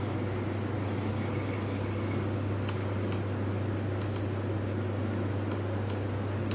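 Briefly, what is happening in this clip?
Philips electric pressure cooker's control panel being set: a few clicks of its buttons being pressed.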